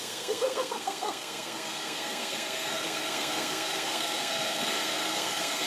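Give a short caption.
Steady rush of air from a blower hose pushed into a turbocharger's compressor inlet.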